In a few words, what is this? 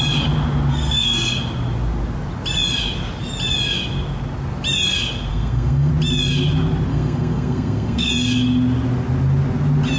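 bird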